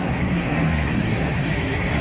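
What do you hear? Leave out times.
Covered grain hopper cars of a freight train rolling past close by: a steady, loud rumble of steel wheels on rail, with a thin high-pitched tone running through it.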